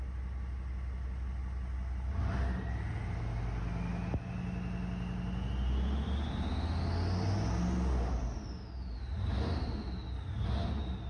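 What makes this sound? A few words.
diesel engine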